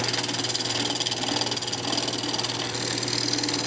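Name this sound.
wood lathe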